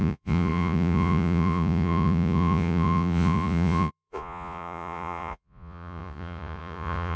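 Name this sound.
reversing beeper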